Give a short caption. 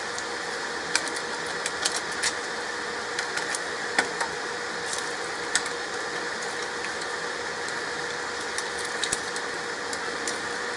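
Metal utensil clinking and scraping against a stainless stockpot and platter as boiled food is scooped out, in scattered short clicks over a steady background hum.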